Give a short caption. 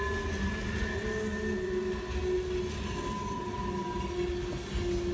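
CN freight train's cars rolling past: a steady low rumble of wheels on rail.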